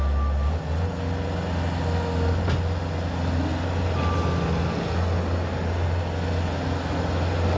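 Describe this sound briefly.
Bobcat S185 skid-steer loader's diesel engine running steadily at high throttle while manoeuvring under the weight of a heavy boulder raised in its forks.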